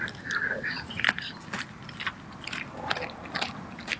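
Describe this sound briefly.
A Doberman chewing a whole raw chicken with the feathers on, with sharp, irregular crunches as it bites through the bird's bones.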